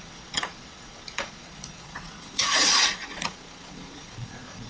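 A few scattered light clicks and taps and one short rustle about two and a half seconds in, over a low steady hum: handling and movement at a drawing desk as the artist shifts about and settles in to draw.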